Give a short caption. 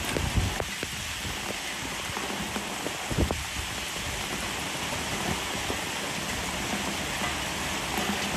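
Heavy rain falling steadily on a concrete yard and standing water.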